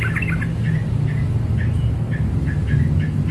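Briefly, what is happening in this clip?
Yellow-vented bulbul chirping in several short, rapid runs of high notes, over a steady low hum.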